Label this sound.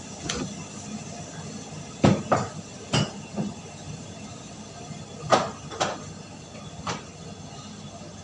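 kitchen handling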